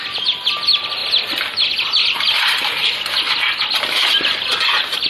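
Wild ducklings peeping rapidly and continuously from a wire cage, with a few louder bouts of wing flapping from the captive adult wild duck.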